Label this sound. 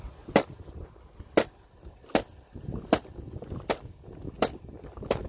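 RC truck tire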